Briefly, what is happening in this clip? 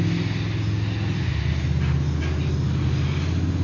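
Steady low mechanical hum of a motor or engine running.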